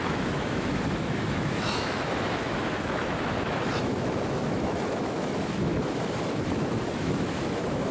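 Wind rushing over the microphone of a camera carried by a downhill skier, mixed with the hiss of skis sliding on groomed snow; it eases briefly near the end.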